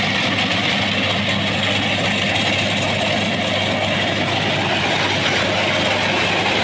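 Rice combine harvester's diesel engine and threshing machinery running steadily, a loud continuous drone with a deep steady hum.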